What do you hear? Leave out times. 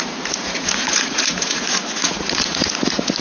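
Clear plastic bag around a wireless router crinkling and crackling in irregular bursts as the router is handled and lifted out of its cardboard box.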